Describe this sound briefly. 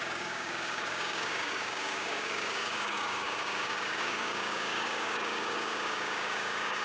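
Farm tractor engine running steadily a few metres ahead while it tows a riding lawn mower by chain.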